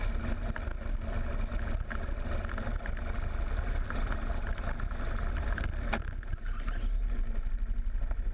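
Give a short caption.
Go-kart engine running under load at speed, picked up by a camera on the kart's loosely fixed front plastic fairing, with wind noise and rattling clicks.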